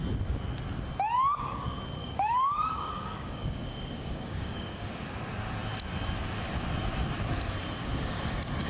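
Fire truck siren giving two short rising whoops about a second apart, over a steady low rumble of engines and traffic.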